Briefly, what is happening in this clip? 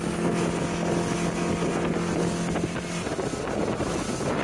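Motorboat engine running under way.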